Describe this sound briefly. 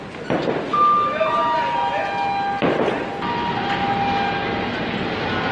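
Railway station background noise.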